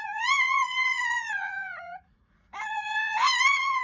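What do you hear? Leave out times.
A small dog howling.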